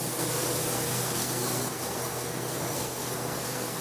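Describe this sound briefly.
Sandblasting glass in a blast cabinet: a steady hiss of abrasive from a hand-held nozzle striking a glass panel, frosting the glass around a splattered liquid resist.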